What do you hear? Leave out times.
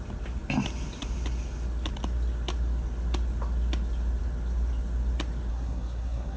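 A steady low hum.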